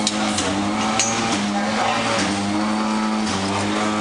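Espresso machine running with a steady, pitched buzz as coffee is drawn into a plastic cup, with a few sharp clicks of cups and machine parts in the first second or so.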